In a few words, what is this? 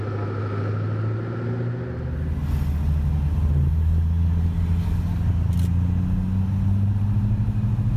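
car engine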